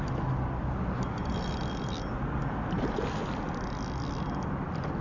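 Steady low rumble of wind on the microphone, with a hooked carp splashing at the surface about a second in and again near three and a half seconds in as it is reeled in on a spinning reel.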